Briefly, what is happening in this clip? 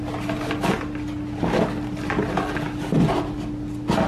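Cardboard parcels being unpacked by hand: crumpled kraft packing paper rustling, packing tape peeled off a cardboard box, and scattered taps and knocks of the boxes and a box cutter.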